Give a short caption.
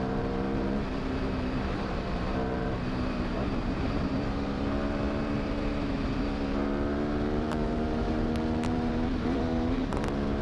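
A 750 cc two-cylinder motorcycle engine accelerating hard. Its note rises steadily and drops back several times as the rider shifts up through the gears, over a constant rush of wind.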